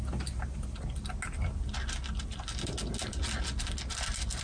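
Small maltipoo dog eating meat food and licking its lips: quick, irregular, wet smacking clicks.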